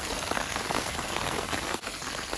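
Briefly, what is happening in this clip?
Heavy rain falling on paved streets and pavements, a dense steady hiss of rain with splashing.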